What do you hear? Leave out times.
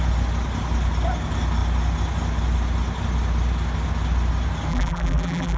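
Semi truck's diesel engine idling, a steady low rumble.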